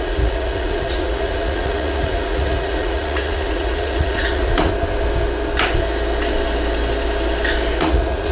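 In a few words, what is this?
laser welder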